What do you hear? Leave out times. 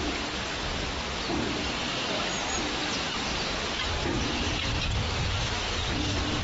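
Riverside ambience.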